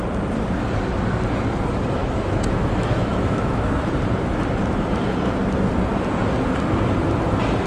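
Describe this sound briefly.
Steady low rumble of an underground metro station's background noise.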